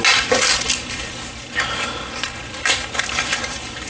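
Soft handling sounds of small gear being picked out of a semi-rigid kit case: a few isolated light clicks and faint rustles.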